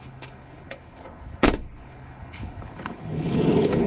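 Volkswagen T5 van door: one sharp latch clunk about one and a half seconds in, then rustling and scuffing as someone climbs out of the cab.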